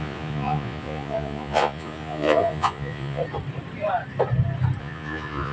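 Indistinct background voices over a steady low rumble, with several short sharp clicks in the middle from hands handling scooter wiring and connectors.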